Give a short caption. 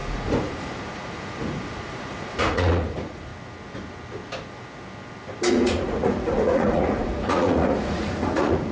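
A series of knocks and clunks.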